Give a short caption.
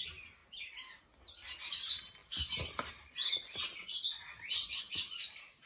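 Small cage birds chirping and chattering in quick, high-pitched bursts again and again.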